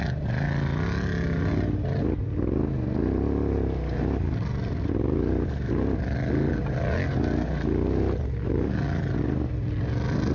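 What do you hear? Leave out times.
Sport quad (ATV) engine revving up and down as it is ridden off-road, heard from the rider's seat with the machine's rattle and clatter over rough ground.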